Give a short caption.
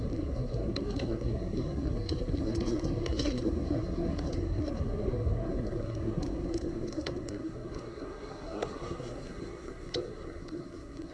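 Riding noise of a bicycle: a steady rush of wind and road noise on the camera's microphone that swells and eases a few times, with scattered small clicks and rattles from the bike and the camera mount.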